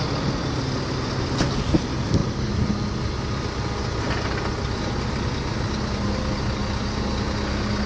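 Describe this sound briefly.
Heavy diesel engines of a mobile crane and truck running steadily.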